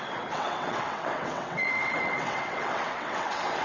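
Table tennis ball clicking off paddles and the table during a serve and short rally, a series of quick sharp knocks with the loudest about two seconds in.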